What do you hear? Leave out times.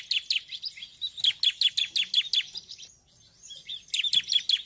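Bar-winged prinia (ciblek) singing.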